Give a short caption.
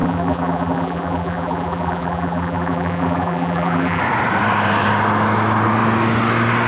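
2018 Subaru WRX with a Nameless Performance 3-inch axleback muffler delete.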